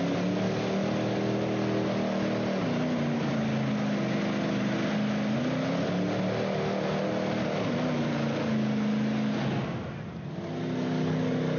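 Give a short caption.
Lifted Toyota 4Runner mud truck on tractor tires, its engine revving hard through a mud pit, the pitch climbing and falling again and again as the tires throw mud.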